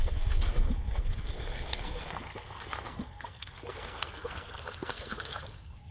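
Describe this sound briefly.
River water splashing and trickling as a small sucker fish is brought in and handled at the water's edge.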